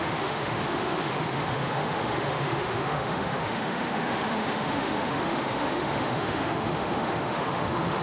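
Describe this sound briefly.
Super Puma helicopter's twin turbine engines and main rotor running steadily in a hover, heard from inside the cabin: a steady rushing noise with a thin high whine above it.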